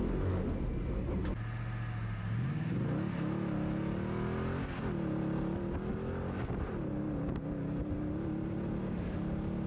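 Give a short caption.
Off-road competition car's engine revving hard under load on a rough dirt track, its pitch climbing and falling back again and again with the throttle, over a steady low rumble.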